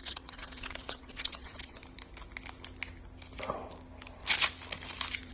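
Foil wrapper of a Panini Diamond Kings card pack crinkling in the hands as it is torn open, with a louder rip a little under four and a half seconds in.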